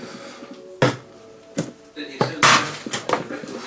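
Several sharp knocks and clinks of objects being handled, the loudest around two and a half seconds in, over faint background speech.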